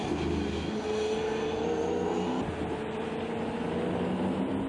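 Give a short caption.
Holden VZ Commodore V8 Supercar's 5.0-litre V8 engine running hard as the race car laps the circuit.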